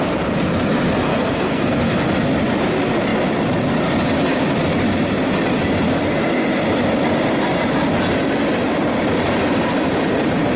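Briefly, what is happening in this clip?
Freight train cars rolling past: a steady, loud rumble of steel wheels on the rails.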